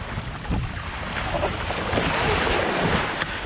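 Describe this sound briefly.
Wind buffeting the microphone over a steady rush of water past an iFLY15 foiling catamaran's hulls.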